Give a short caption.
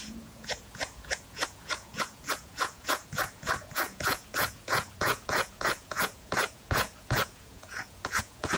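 Pencil drawing on paper.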